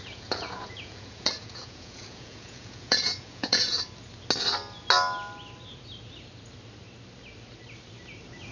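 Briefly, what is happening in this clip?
Beef and broccoli stir-fry sizzling in a hot pan while a utensil stirs it, knocking and clinking against the pan.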